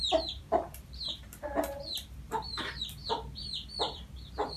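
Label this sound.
chicken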